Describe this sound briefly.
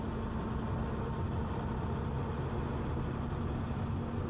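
Leyland Atlantean double-decker bus's rear-mounted diesel engine, heard from the back seat above it, running steadily under way.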